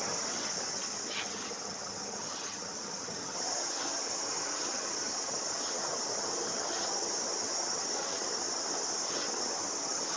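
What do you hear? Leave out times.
A steady high-pitched chorus of insects over a constant rushing hiss.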